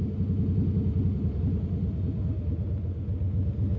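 Harley-Davidson Softail Deluxe V-twin engine running at low road speed, a steady pulsing exhaust rumble that eases off as the bike slows.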